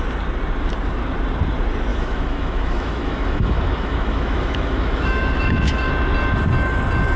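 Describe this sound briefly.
GE B23-7 diesel locomotive approaching with its 12-cylinder engine running, the rumble slowly growing louder.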